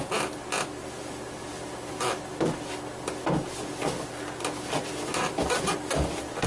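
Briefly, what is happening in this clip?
Hair being backcombed and worked into dreadlocks with a comb and fingers.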